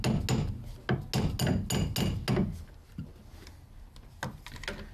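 Socket ratchet clicking on a track rod end nut as it is nipped up: a quick run of sharp metallic clicks, about four a second, for the first two and a half seconds, then a few scattered tool clinks near the end.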